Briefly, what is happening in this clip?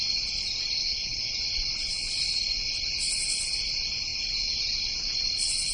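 Steady insect chorus, like crickets at night.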